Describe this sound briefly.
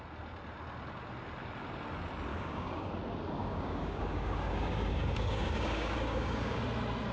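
A road vehicle driving past.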